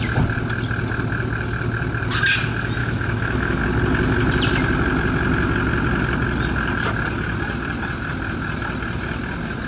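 A 4WD towing a camper trailer pulls away over grass: the engine runs steadily with a sharp clunk about two seconds in, grows louder to a peak midway, then fades as the rig moves off.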